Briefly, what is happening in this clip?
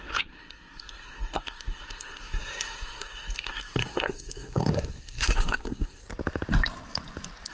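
Water gurgling and sloshing around a spearfisher's action camera, partly heard from underwater, with many irregular sharp clicks and knocks.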